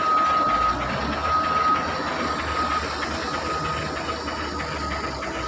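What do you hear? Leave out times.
Heavy diesel engine of a wheel loader running under a steady low rumble.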